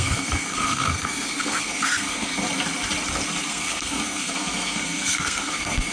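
Aquarium water running and bubbling steadily, with a faint steady hum. A single low thump near the end.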